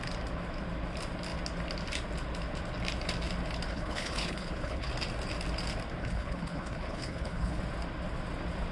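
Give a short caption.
Plastic jewellery packets crinkling and clicking now and then as they are handled.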